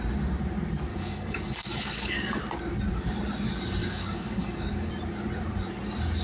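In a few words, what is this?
paper page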